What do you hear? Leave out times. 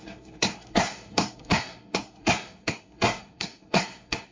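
Hammer driving a 5/8-inch hole punch through a self-centering die to cut the centre out of a one-ounce copper round.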